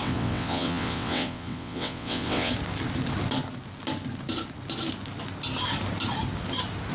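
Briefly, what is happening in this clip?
Spatula scraping and knocking around a wok as salted duck egg yolk and fried shallots are stir-fried in oil over turned-up heat.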